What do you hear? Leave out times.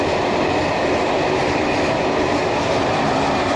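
Freight train hauled by a VR Sr3 (Siemens Vectron) electric locomotive, with a string of Hains covered cellulose wagons, passing at speed.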